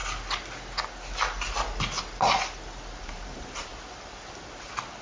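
Wooden spoon stirring a dry flour mixture in a plastic bowl: soft, irregular scraping and rubbing strokes. The loudest stroke comes about two and a half seconds in, and the strokes thin out and grow quieter after that.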